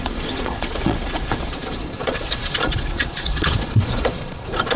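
Scattered light clicks and knocks of someone climbing into a truck cab and handling the controls, with a sharper knock about three and a half seconds in and a thud just after.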